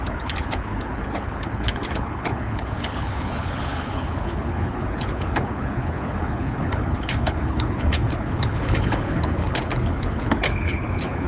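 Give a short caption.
Steady outdoor traffic hum with scattered small clicks and taps of hand tools and metal bracket parts being worked under a car's hood.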